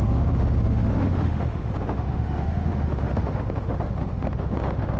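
Harley-Davidson Fat Boy 114's Milwaukee-Eight 114 V-twin running at road speed through Vance & Hines Eliminator 300 exhaust pipes, with wind buffeting the microphone. The engine note drops a little about two seconds in.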